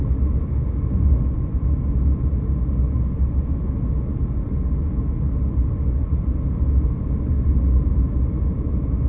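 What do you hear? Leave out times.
Steady low rumble of a car driving at highway speed, heard from inside the cabin: road and engine noise.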